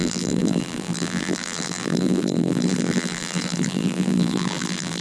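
Fishing reel being cranked in uneven spells while reeling in a hooked bass: a mechanical whirring with faint clicks.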